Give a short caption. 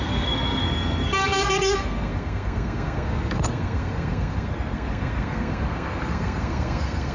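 Street traffic.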